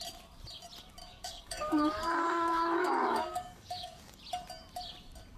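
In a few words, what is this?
livestock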